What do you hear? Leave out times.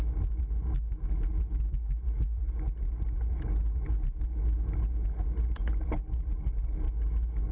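Wind buffeting a GoPro Hero 3 action camera on a moving road bicycle: a loud, steady low rumble.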